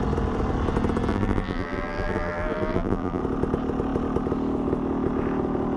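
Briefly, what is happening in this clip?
Motorcycle engines heard from the rider's helmet camera, revving up and down through the gears with the pitch rising and falling.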